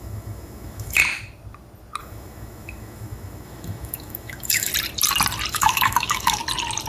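A sharp clink about a second in, then orange juice pouring from a glass bottle into a glass mug for about four seconds.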